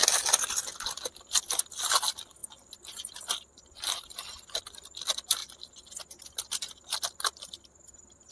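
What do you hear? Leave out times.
Lay's potato-chip packet crinkling in irregular bursts as it is tipped and shaken over a small clay bowl, with crushed chips falling out into the bowl.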